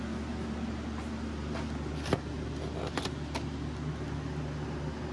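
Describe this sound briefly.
Steady low mechanical hum.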